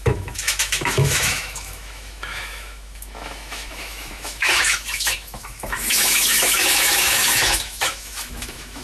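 A few light knocks from handling at the pan, then a kitchen tap running for about three seconds, rising to its fullest flow midway.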